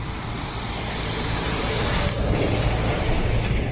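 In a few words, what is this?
truck horn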